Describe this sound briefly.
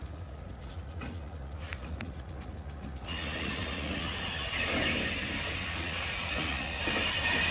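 An EMD GP40 diesel locomotive, trailed by an SW1500 switcher, approaches slowly and passes close by. The engine throbs steadily and grows louder as the locomotives near.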